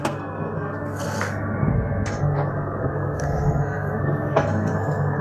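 Concrete-mixing machinery running with a steady low hum. Two sharp knocks come just after the start, and a few fainter clicks follow.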